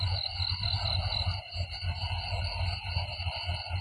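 Crickets and other insects chirping in a steady, rapidly pulsing high-pitched chorus, over a low uneven rumble.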